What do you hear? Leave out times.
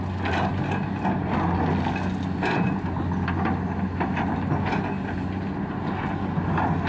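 Komatsu crawler excavator's diesel engine running under load while its bucket dumps gravel and stones into a dump truck's steel bed, the rocks clattering and thudding down in several separate loads.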